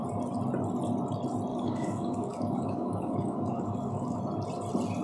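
Thick chicken roast gravy simmering and bubbling in a frying pan, with a wooden spatula turning the pieces now and then, over a steady low hum.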